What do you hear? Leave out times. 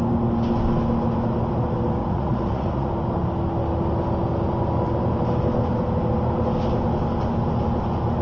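MAN NG 313 articulated bus heard from the passenger cabin while under way: a steady diesel engine and ZF automatic gearbox drone with a whine.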